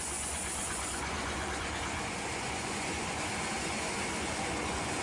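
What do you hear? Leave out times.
Band sawmill running, its blade cutting through teak: a steady, loud machine noise with a low hum and a high hiss.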